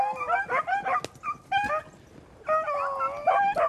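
A pack of beagles baying while running a rabbit, several hounds giving voice at once in overlapping, wavering cries, with a brief lull about two seconds in before they open up again.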